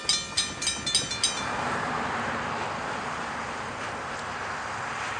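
Railroad grade-crossing bell ringing about four strokes a second, cutting off abruptly about one and a half seconds in. It is followed by a steady, even rushing noise.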